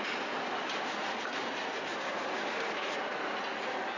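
Hand brush scrubbing a sneaker in quick, rhythmic strokes, plainest between about one and three seconds in, over a steady hiss.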